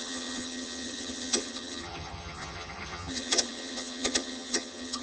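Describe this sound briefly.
A pan of braised meat simmering under a glass lid, a steady bubbling hiss.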